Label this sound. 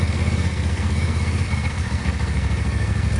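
motorcycle engine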